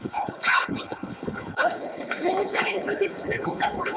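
Children's voices chattering and calling out in a moving group, with a short high yelp just under a second in.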